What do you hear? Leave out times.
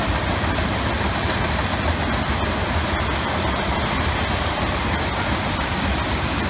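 Freight train of tank cars rolling past close by: a steady, loud rumble of steel wheels on rail, with a few sharp clicks.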